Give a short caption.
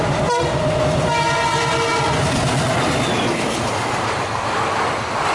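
ALCO WDM-3D diesel locomotive sounding its horn in about three long blasts as it approaches, its engine throbbing underneath.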